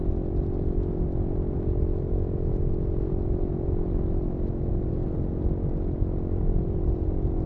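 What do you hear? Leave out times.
Suzuki V-Strom motorcycle engine at a steady cruise with wind rumble on the action camera.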